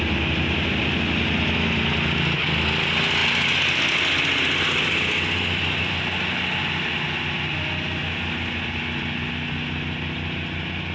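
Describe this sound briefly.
Diesel multiple-unit train pulling away from the platform.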